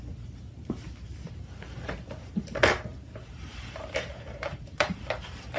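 Kittens playing on a wooden floor: scattered light knocks, taps and scuffles as a cardboard oats canister and small toys are bumped about. The loudest knock comes about three seconds in.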